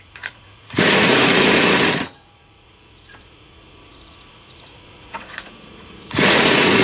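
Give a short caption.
Yankee B30 model-car petrol engine, fitted with a new 2CM ignition. It fires in two short bursts that die out.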